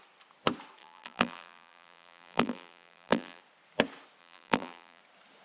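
Repeated chopping strikes on bamboo: seven sharp blows about 0.7 s apart, with one longer pause after the third.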